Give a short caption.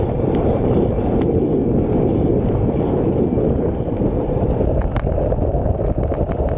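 Wind rushing over a bike-mounted camera's microphone together with road-bike tyre rumble on tarmac at riding speed, loud and steady, with scattered sharp clicks throughout.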